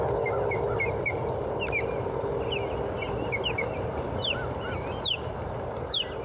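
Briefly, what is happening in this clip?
Wild birds calling.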